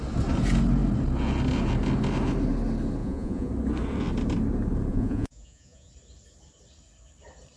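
Car running, heard from inside the cabin: a steady low rumble that cuts off abruptly about five and a half seconds in, leaving only faint outdoor background.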